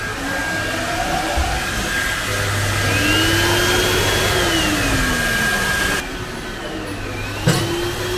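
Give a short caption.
Wall-mounted Starmix hair dryer blowing air steadily.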